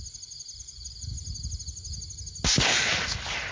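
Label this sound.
gunshot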